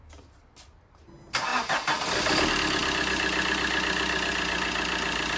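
Peugeot 1.3 HDi diesel engine cranking briefly and starting about one and a half seconds in, then idling steadily. It is running with its injector return lines connected to a leak-off test kit, to compare how much fuel each injector leaks back.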